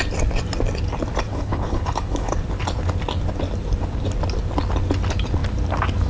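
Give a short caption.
Close-up eating sounds of a person eating bakso meatball soup with noodles.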